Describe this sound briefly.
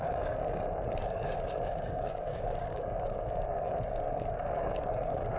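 A PlasmaCar ride-on toy's plastic wheels rolling steadily over a hardwood floor: a continuous rolling noise carried through the car's body to a camera mounted on it.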